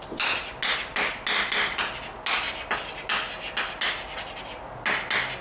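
Chalk writing on a blackboard: an irregular run of short taps and scratches as letters and symbols are chalked in.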